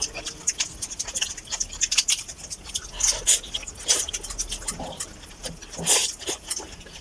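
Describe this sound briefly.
Close-up eating sounds: irregular crisp crunches and mouth clicks from chewing raw vegetables dipped in bagoong, with rustling as a lettuce leaf is handled.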